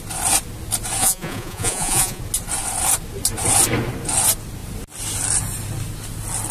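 Rustling and scraping in a quick, irregular run of short strokes, over a faint steady low hum; the sound drops out for a moment about five seconds in.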